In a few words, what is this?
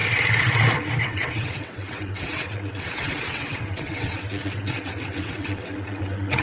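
wood lathe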